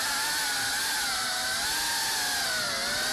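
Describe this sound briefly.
Brushless motors of a GEPRC Cinelog 35 cinewhoop FPV drone whining, heard from the camera on board.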